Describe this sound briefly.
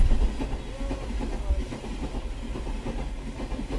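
Freight train of open wagons passing over a level crossing, its wheels rumbling and clattering steadily on the rails, heard from a car stopped at the crossing.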